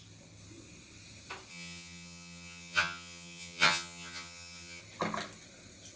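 Three sharp metallic knocks on an iron kadai (wok) as mustard oil goes into it, each ringing briefly, over a steady low hum.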